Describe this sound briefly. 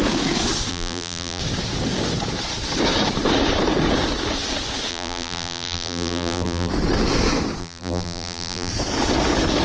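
Wind rushing over an action camera's microphone and edges scraping over packed snow during a fast run down a ski slope.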